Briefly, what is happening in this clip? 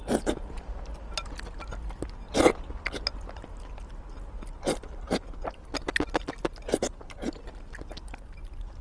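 Close-up slurping and chewing of noodles: irregular short wet slurps and chews.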